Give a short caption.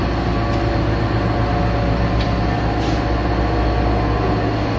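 Steady low machine hum, even throughout, with a few faint steady whining tones above it.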